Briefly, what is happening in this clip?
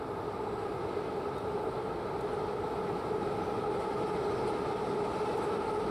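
Diesel locomotives of an approaching freight train running, a steady rumble with a humming drone that grows louder throughout as the train draws nearer.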